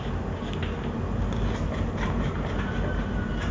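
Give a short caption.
Screwdriver working a terminal screw on an S-K12 magnetic contactor, small scattered clicks and scrapes of metal on metal.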